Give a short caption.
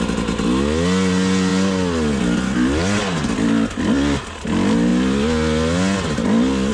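Enduro dirt bike engine revved over and over, its pitch climbing and dropping in quick repeated blips.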